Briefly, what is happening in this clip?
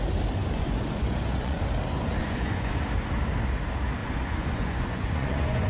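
Busy road traffic with London double-decker buses and cars passing close by.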